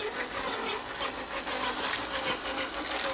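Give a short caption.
Cross RC Demon scale crawler's electric motor and geared transmission whining as it drives, the pitch rising and falling with the throttle.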